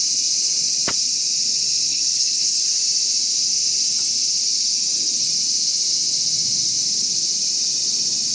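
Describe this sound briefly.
Insects droning in a steady, high-pitched chorus.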